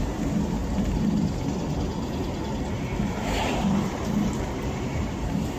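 Steady rumble of a car driving along a city street, heard from inside the cabin: road and engine noise.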